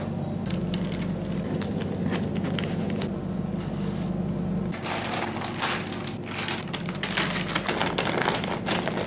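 Knife sawing through a sponge cake layer along the inside of a springform ring, with light scratching and clicks; from about five seconds in, baking parchment crinkling and rustling as it is handled and peeled off the sponge.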